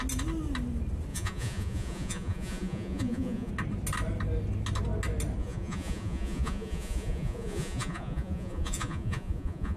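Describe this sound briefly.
Metal clinks and scrapes of a wrench working bolts under a truck's gearbox.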